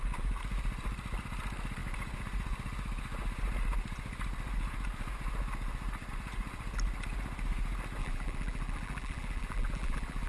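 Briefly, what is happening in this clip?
2001 KTM 200EXC two-stroke dirt bike engine running at a fairly steady pace while riding a dirt trail, heard from an on-board camera with a constant low rumble underneath.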